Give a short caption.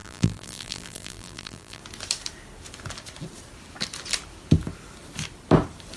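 Paper handling: rustling and fingertips pressing and patting a freshly glued paper cut-out down onto an envelope.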